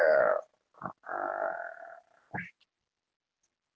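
A man's brief croaky throat sounds, low and voice-like, following a last spoken word, then silence for the final second or so.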